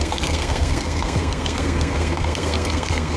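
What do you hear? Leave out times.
Bicycle rolling over a rough dirt track, heard through a bike-mounted GoPro: a steady low rumble with many small irregular clicks and rattles.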